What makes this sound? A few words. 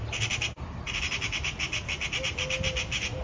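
magpie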